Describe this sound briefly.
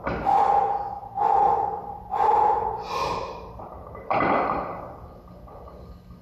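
A weightlifter's heavy, forceful breathing while bracing under a loaded barbell and squatting it.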